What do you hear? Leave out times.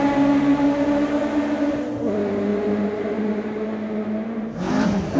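Historic rally cars driven hard through a gravel forest stage: the engine pitch rises and falls repeatedly with gear changes and lifts off the throttle as the cars pass.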